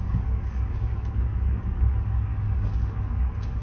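Low, steady rumble of a car moving slowly, heard from inside the cabin: engine and tyre noise with no sudden events.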